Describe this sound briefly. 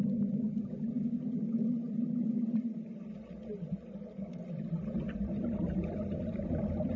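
Underwater sound of wet arc welding: a steady low hum and rumble with faint scattered crackles.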